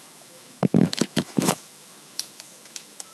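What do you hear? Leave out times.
Handling noise: irregular knocks, clicks and rustles in short clusters.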